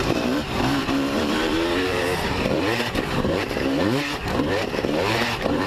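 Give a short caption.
Honda 250 motocross bike's engine, ridden hard, revving up and falling back again and again through the corners and straights.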